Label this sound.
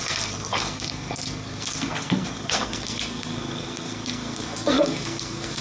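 slime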